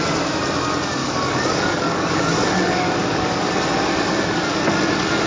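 SDLG wheel loader's diesel engine running steadily as the machine drives past, with a faint whine over it that wavers gently in pitch.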